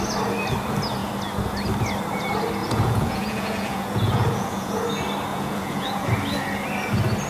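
Outdoor ambience of small birds chirping and trilling in the trees, over a low, uneven background hum.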